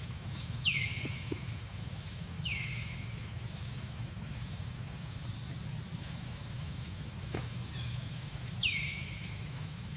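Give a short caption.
Steady high-pitched drone of insects.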